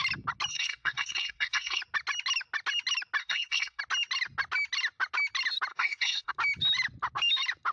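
Grey francolin calling: a long, loud run of short repeated notes, several a second, after a brief break just after the start.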